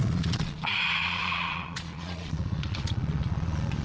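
A motorbike engine running close by with a steady low puttering, and a brief rushing noise about a second in.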